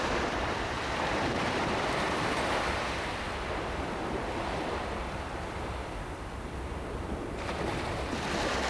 At the beach, Sound of the waves
Zoom H2n MS+XY